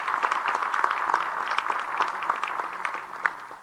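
Audience applauding, faint and steady, thinning out toward the end.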